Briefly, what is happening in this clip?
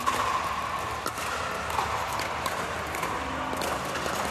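Pickleball paddles striking the plastic ball: a series of sharp pops at irregular intervals, over steady background noise.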